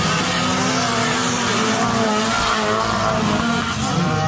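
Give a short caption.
Several stock car engines revving hard together as the cars race around a dirt track, their notes rising and falling over one another.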